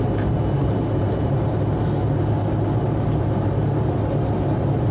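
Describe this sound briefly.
Airliner cabin during the climb after takeoff: the engines and airflow make a loud, steady drone with a strong low hum.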